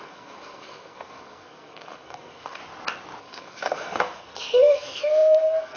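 A page of a large picture book is turned with a papery rustle about three and a half seconds in. Then a toddler makes one long, drawn-out vocal sound that rises slightly in pitch.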